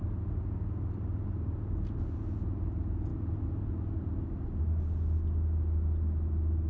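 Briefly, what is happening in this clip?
Ford Focus RS's turbocharged 2.3-litre four-cylinder engine and tyre noise heard from inside the cabin while driving.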